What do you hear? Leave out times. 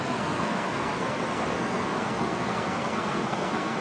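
Creek water rushing over small cascades and rapids down layered rock into a pool.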